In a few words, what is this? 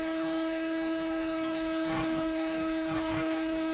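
model airplane motor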